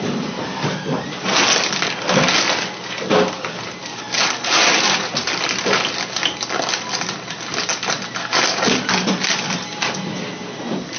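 Plastic poly mailer bag crinkling and rustling in irregular bursts as it is handled and opened, with a sharp click about three seconds in.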